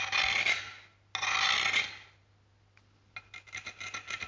erkrath, neandertal, altes museum, steinzeitwerkstatt - steinzeitwerkstatt - schiefer und feuerstein
klänge in der steinzeitwerkstatt des museums neandertal - hier: beschriftung von schiefer mit feuerstein
soundmap nrw: social ambiences/ listen to the people - in & outdoor nearfield recordings, listen to the people